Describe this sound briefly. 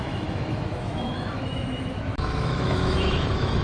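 Busy road traffic: passing cars and two-wheelers with steady engine and tyre noise, and a few short, faint horn notes.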